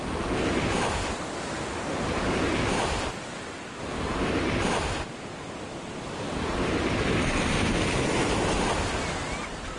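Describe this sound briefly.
Ocean surf: waves surging in one after another in several swells.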